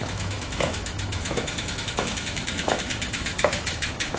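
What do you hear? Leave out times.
A Colnago road bike's rear freehub ticking rapidly and evenly as the bike is wheeled along without pedalling.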